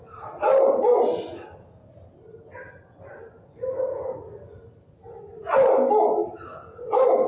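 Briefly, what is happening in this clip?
A dog barking: about eight loud barks at irregular intervals.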